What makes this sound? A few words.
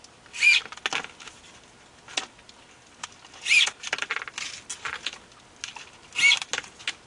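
drill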